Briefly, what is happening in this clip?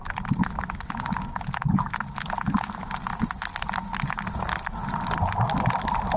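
Underwater crackle of many small sharp clicks, taken for crayfish sounds, over low surging water noise.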